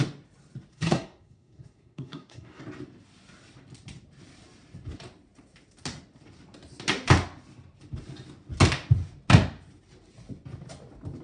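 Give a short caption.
Corrugated cardboard box being ripped open along its pull-tab tear strip: a series of short, separate tearing rips with rustling between.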